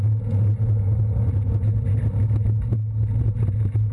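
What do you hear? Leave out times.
Steady low rumble of a bicycle rolling over city pavement, picked up through a handlebar-mounted GoPro Hero 2, with the noise of buses and cars in street traffic around it.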